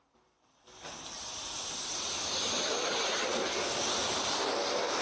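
Self-service car wash high-pressure spray wand blasting a jet of water onto a car's wheel rim: a steady hiss of spray that starts about a second in and builds up over the next second or so.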